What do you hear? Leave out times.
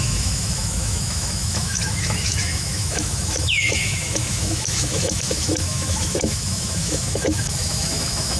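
Outdoor natural ambience.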